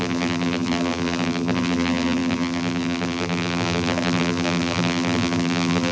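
Vintage R1/R9 subway cars standing at the platform, giving off a steady low electrical hum with no change in pitch.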